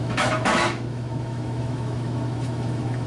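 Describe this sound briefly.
Steady low machine hum of a kitchen appliance, with a handful of sharp plastic knocks and clatters as a plastic vegetable chopper and a knife are handled.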